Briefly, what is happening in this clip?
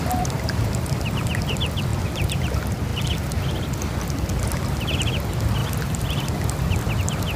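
Muscovy ducklings peeping.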